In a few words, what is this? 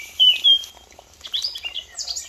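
songbird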